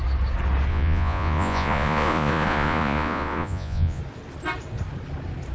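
A motor vehicle passing by, its noise swelling to a peak about halfway through and fading away, with birds chirping.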